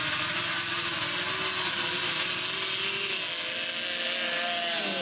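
Two racing lawn mowers' small engines running hard side by side down a dirt drag strip, a loud steady buzz whose pitch drops over the last couple of seconds as they come off the throttle.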